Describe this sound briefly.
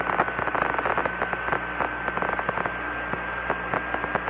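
Steady hiss and crackling of the Apollo 11 air-to-ground radio channel with no one transmitting, over a low hum. A thin whistle-like tone runs through it, rising slowly in pitch.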